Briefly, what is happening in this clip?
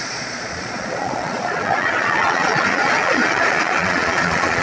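Sea surf breaking on a pebble beach, rising and falling in slow surges as each wave comes in and washes back.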